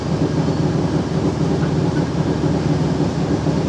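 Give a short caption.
Steady, loud mechanical running noise, a constant low hum with a hiss above it, broken by a few sharp clicks.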